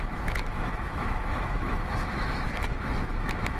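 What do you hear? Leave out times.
Steady rattling, crackling noise of a racing bicycle ridden fast on asphalt, picked up through a camera mounted on the bike: road vibration shaking the mount, with sharp clicks now and then.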